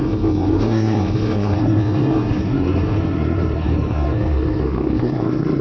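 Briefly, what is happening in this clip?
Off-road motorcycle engines running, their pitch rising and falling as they rev.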